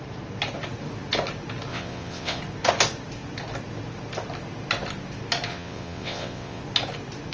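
Slow keystrokes on a computer keyboard, each key pressed one at a time with a hand-held typing wand: separate clicks at uneven spacing, roughly one or two a second, the loudest about two and a half seconds in.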